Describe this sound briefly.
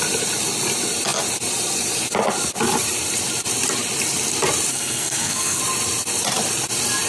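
Kitchen tap running into a stainless steel sink while dishes, cutlery and a frying pan are washed by hand, with frequent sharp clinks and knocks of crockery and metal.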